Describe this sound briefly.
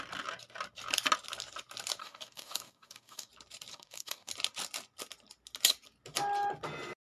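Gold rings and jewellery handled in a plastic display tray: irregular clicks, taps and light rattles of metal against plastic.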